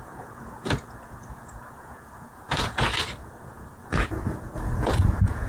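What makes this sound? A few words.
food handling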